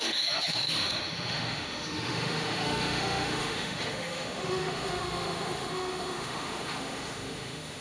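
Motor scooter engine pulling away, starting with a short louder burst, then running steadily and slowly fading as the scooter rides off.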